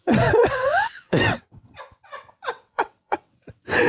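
Men laughing hard into a microphone, a loud outburst with pitch swoops in the first second and another short one, then coughing and gasping breaths.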